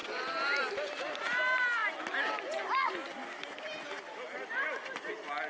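High-pitched voices calling and shouting in short bursts across an outdoor football pitch, over a steady open-air background.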